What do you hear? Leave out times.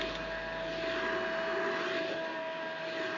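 Canister vacuum cleaner running, its motor giving a steady whine over rushing air.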